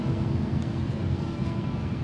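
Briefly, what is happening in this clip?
A steady low mechanical hum and rumble with a few faint steady tones, running evenly throughout.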